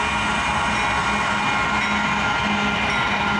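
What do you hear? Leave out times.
A freight train of tank cars rolling past at trackside.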